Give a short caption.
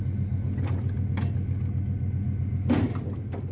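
Mercedes-Benz Econic garbage truck's diesel engine running.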